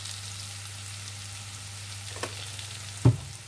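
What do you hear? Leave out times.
Sliced cabbage, capsicum and carrot sizzling as they stir-fry in a non-stick wok, with a wooden spatula stirring and scraping.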